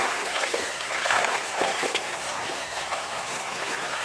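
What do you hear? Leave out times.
Stream water running steadily, with scattered small knocks and rustles over it.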